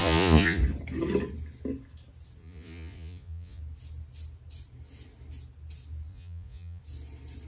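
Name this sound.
water tap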